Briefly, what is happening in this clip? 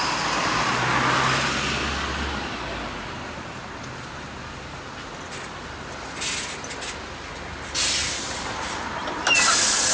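City bus pulling in at a stop.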